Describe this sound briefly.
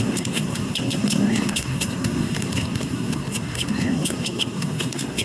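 Young macaque squeaking.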